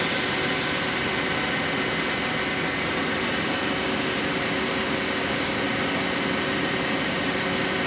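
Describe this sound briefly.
Mori Seiki SL-3H CNC lathe's spindle and chuck running steadily at 1500 RPM in high gear: an even mechanical hum with a high, steady tone over it.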